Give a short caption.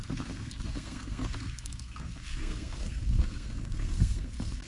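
Wind buffeting the microphone in uneven gusts on an open kayak, with a few small knocks and clicks of gear handling.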